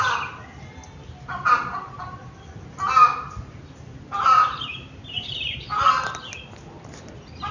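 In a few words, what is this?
fowl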